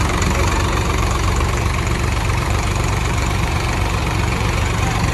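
Tractor diesel engine idling steadily, with a low, even beat.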